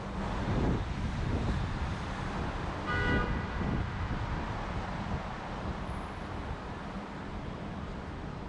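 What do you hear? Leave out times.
Road traffic on wet roads in heavy rain, a steady wash of tyre and engine noise.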